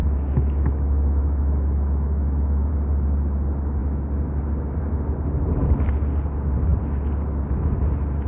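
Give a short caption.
A car travelling at speed, heard from inside: a steady low rumble of road and tyre noise.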